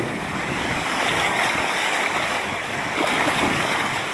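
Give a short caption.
Floodwater rushing over a concrete weir edge, a steady dense rush of white water.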